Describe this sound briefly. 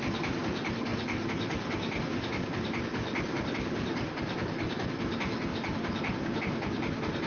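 Small river tour boat's engine running steadily under way: a low, even rumble with a light ticking over it.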